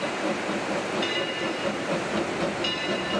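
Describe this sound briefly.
Eureka and Palisade No. 4, an 1875 wood-burning 4-4-0 steam locomotive, passing close with its coaches: exhaust chuffing and regular clicks of the wheels over rail joints.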